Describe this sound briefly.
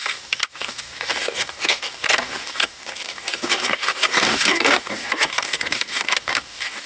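Hands fitting a toggle switch and its plastic center-console panel back into place: irregular clicks, knocks and rustling of plastic and wires.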